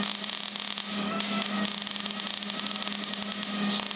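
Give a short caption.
MIG welder arc running a continuous bead: a steady, dense crackle and sizzle over a low hum, starting abruptly and not breaking.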